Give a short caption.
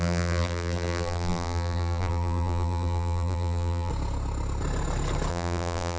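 Sherp amphibious ATV's diesel engine working hard as the vehicle pushes through brush and small trees.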